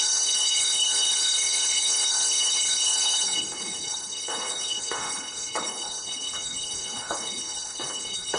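A steady high ringing tone of several pitches at once, like an alarm, which drops in level about three and a half seconds in. After that come regular footsteps, about one every half-second or so.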